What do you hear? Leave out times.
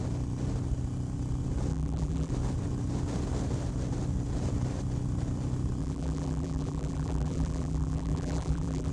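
Harley-Davidson Iron 883's air-cooled V-twin running at a steady pitch while the bike is ridden, with a steady rush of wind noise over it.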